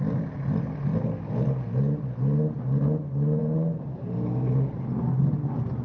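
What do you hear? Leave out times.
Banger racing car engine revving up and down repeatedly as the car creeps forward, with short clatters mixed in.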